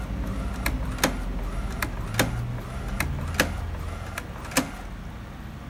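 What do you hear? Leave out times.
Inkjet printer printing a photo, its paper slowly feeding out.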